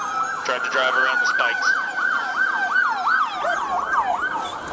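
Police sirens sounding together: a fast yelp rising and falling about three times a second over a second siren's steady held tone.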